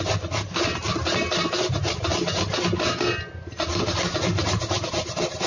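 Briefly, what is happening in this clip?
A vegetable being grated by hand on a stainless steel grater: quick, even rasping strokes.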